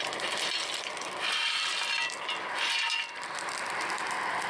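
Lumps of fairly fine bituminous coal sliding off a sheet-metal plate and rattling onto a forge fire in two pours, about one and a half and two and a half seconds in.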